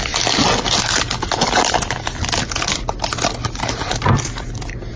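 Shiny foil wrapper of an Upper Deck X-Files trading card pack being torn open and crinkled by hand: a rapid run of crackles for about three seconds, with one sharper crack a little past four seconds, then quieter rustling as the cards come out.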